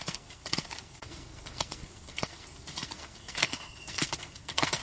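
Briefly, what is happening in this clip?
Hoofbeats of a ridden horse moving around a wet sand arena, a quick run of dull strikes in groups that grow louder as the horse passes close by.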